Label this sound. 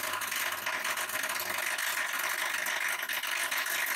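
hydraulic press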